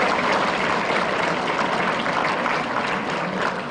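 Audience applauding, many people clapping together, slowly dying down near the end.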